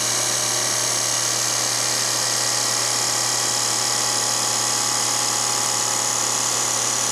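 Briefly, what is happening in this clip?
CNC wood lathe (Auto-Motion Motioncat) running as its cutter turns a wooden baseball bat: a steady mechanical hum with the continuous hiss of the tool cutting wood, unbroken throughout.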